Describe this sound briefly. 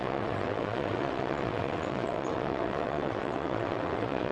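Freight train of autorack cars rolling past, a steady rumble of wheels on rail.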